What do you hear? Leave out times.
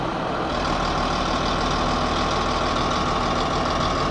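The heavy diesel engine of a truck-mounted wood chipper running steadily at constant speed.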